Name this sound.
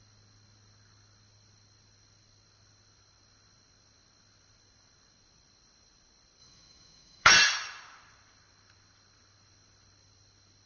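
pistol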